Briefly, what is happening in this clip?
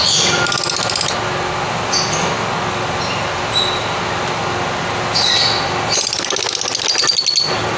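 Lovebirds chirping in short scattered bouts over a steady background hum.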